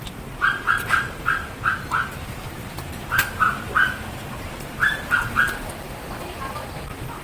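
Short, high-pitched animal calls in quick runs of three to six, repeating several times.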